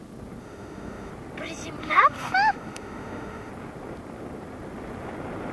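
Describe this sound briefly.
Steady wind rushing over the microphone of a paraglider in flight.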